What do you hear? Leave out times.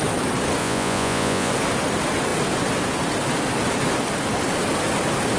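Whitewater rapids rushing: a loud, steady wash of churning water.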